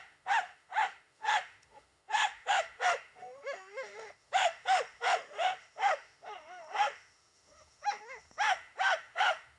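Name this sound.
animal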